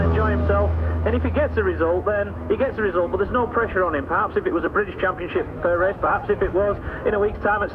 Silverstone Circuit, Towcester, UK - world superbikes 2002 ... qualifying ...
world superbikes 2002 ... qualifying ... one point stereo to sony minidisk ... commentary ... time approximate ... session may have been stopped for bad weather ...
England, UK, 25 June, 11:00